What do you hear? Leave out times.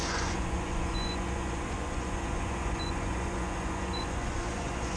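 Steady low drone of an engine or motor.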